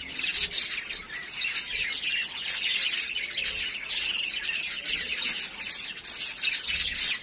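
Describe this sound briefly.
A group of budgerigars chirping and chattering without pause, many high calls overlapping at once.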